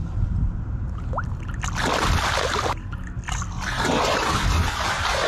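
A bass splashing in the water as it is released by hand from the side of a boat, with two splashy bursts, about two and four seconds in.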